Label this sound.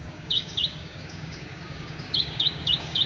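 bird, train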